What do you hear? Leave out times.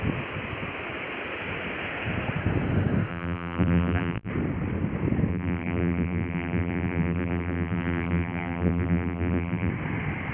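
Wind buffeting a phone microphone on the open shore, a loud, steady, gusting rumble, over the wash of surf breaking in the shallows.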